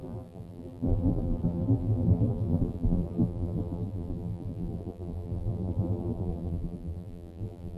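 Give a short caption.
Thunder rolling over steady rain.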